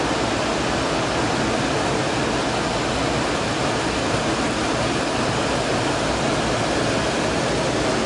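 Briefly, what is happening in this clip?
Steady cockpit noise of an Embraer ERJ145 jet in flight on approach.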